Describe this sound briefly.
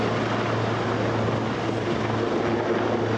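A pair of Westland Lynx helicopters flying a formation display: the steady drone of their rotors and turbine engines. A low hum runs under a broad rushing noise and holds loud throughout, easing slightly now and then as the aircraft turn.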